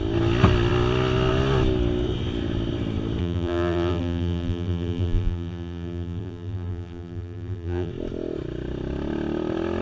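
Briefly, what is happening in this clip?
An off-road vehicle's engine running and revving up and down with the throttle throughout, with a few sharp clattering knocks.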